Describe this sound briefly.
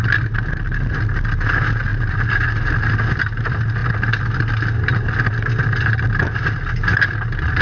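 Rally car's engine running hard under load, heard from inside the stripped cabin, with the rumble of tyres on a gravel stage. The sound stays loud and steady.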